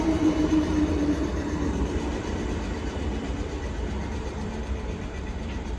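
Suburban electric multiple unit train running away on the tracks, wheel and track rumble with a motor whine that sinks slightly in pitch as it fades. The sound cuts off suddenly near the end.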